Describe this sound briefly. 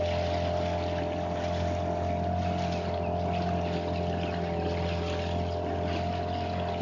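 Coaching launch's motor running steadily at low speed.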